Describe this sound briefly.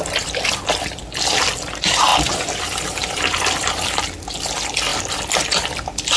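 Wooden spoon stirring fettuccine and chicken in a thick, creamy Alfredo sauce in a pan: irregular wet, sticky squelches with a few light knocks.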